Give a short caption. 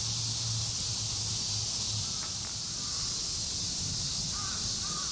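Steady, high-pitched drone of an insect chorus.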